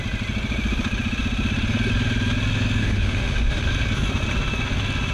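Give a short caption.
Single-cylinder ATV engine running as the quad rides down a rough, rocky trail, with occasional knocks and rattles from the bumps.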